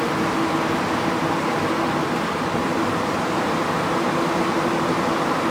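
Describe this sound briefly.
Montréal Métro AZUR (MPM-10) rubber-tyred train running steadily through a tunnel, heard from inside the car: an even rumble and rush of tyres and air with a faint steady hum from the motors.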